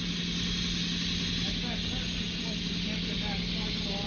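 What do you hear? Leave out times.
Ship's engine-room starting air compressor running steadily and loud: a constant low hum under a hiss, with no change in speed or load.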